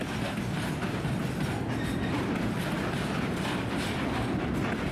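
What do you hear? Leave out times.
Freight train wagons (open gondolas, a covered hopper and tank cars) rolling past close by: a steady heavy rumble with the wheels clattering continuously over the rail joints.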